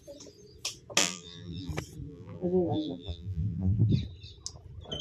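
A few scattered clicks and a low rumble on the microphone, then a short, high, rapidly pulsed trill near the end: a bird call.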